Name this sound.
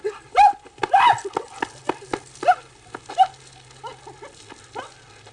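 dog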